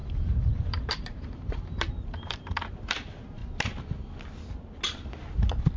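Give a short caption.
Irregular sharp metallic clicks and clacks from the breech of a Springfield Model 1873 trapdoor rifle as it is handled and its action worked by hand.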